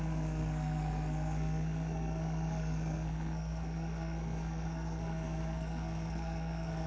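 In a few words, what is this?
combine harvester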